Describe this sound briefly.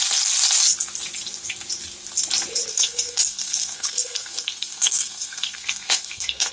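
Chopped onions dropped into hot mustard oil in a kadai.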